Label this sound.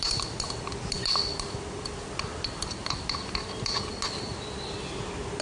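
tin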